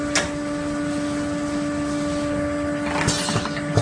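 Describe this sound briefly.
Automatic liquid filling line with its conveyor running: a steady mechanical hum over a hiss.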